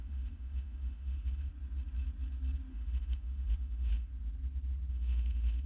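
Car driven at speed on a race track, heard from inside the cabin: engine and road noise as a steady low rumble, dropping in level near the end.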